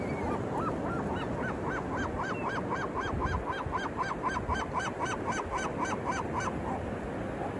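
Gull giving a long, rapid series of arching calls, about four a second for some six seconds, over the steady wash of ocean surf.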